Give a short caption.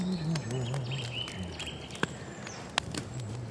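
Garden ambience: small birds chirping, with scattered sharp clicks and crackles. A low, indistinct murmuring sound comes and goes.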